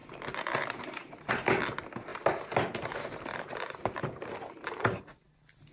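A perforated cardboard door on an advent calendar is pushed in and torn open with crinkling, rustling handling and several sharp snaps, the loudest in the middle. A foil-wrapped miniature peanut butter cup crinkles as it is pulled out.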